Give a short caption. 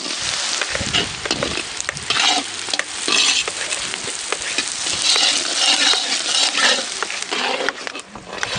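Chopped onions hitting hot oil in a large iron kadai and sizzling, stirred with a metal ladle that scrapes and clicks against the pan.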